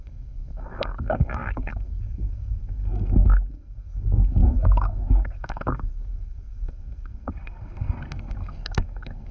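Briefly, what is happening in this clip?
Creek water heard underwater through a GoPro Hero 4 Black's waterproof housing: a steady muffled low rumble.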